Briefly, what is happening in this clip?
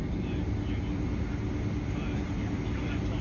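Boeing 767 cabin noise while taxiing: the steady rumble of its jet engines at low thrust, with a held hum, heard from inside the cabin.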